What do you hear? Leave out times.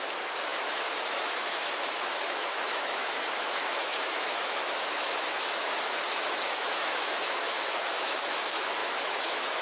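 Heavy rain falling steadily, a dense, even hiss of countless drops striking the ground and other surfaces, with no let-up.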